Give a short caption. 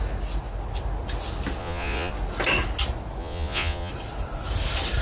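Handling noise: a few light knocks and clicks as a plastic brake fluid reservoir is moved about and the area around it wiped with a rag.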